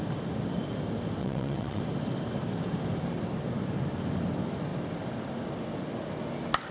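Steady low outdoor ambient rumble at a baseball practice field, with one sharp crack about six and a half seconds in.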